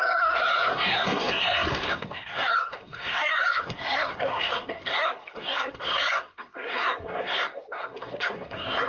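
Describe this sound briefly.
KUB village chickens clucking and calling over one another, several birds at once.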